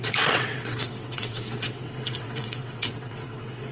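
Small tools and parts being handled and set down on a workbench: a short clatter about half a second in, then light clicks and taps. A steady low hum runs underneath.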